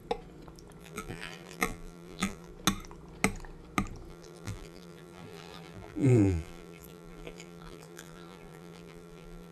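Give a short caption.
Close-up chewing and mouth sounds of a person eating creamy seafood pasta-style food.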